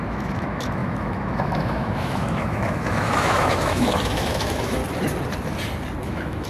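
Blue city bus pulling in to the stop and passing close alongside, its running and tyre noise swelling to the loudest about three to four seconds in, then settling as it comes to a halt.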